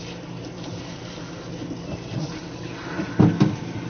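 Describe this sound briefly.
Kitchen faucet pull-down sprayer running, water spraying through hair and splashing into a stainless steel sink as shampoo is rinsed out.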